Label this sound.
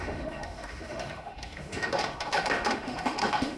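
milking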